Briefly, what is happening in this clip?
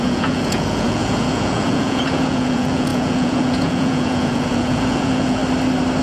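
John Deere 120D excavator's diesel engine running steadily while the boom and bucket are worked.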